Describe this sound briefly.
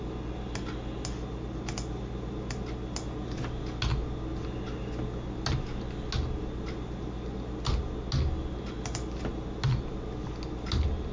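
Computer keyboard keystrokes and mouse clicks, scattered and irregular, over a steady low hum.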